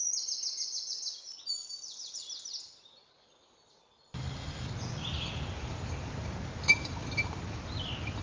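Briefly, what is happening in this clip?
Songbirds singing in woodland: short trilled phrases repeated again and again, with a few quiet gaps.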